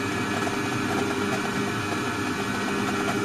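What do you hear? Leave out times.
Steady machine-like hum with several held tones over an even hiss, unchanging.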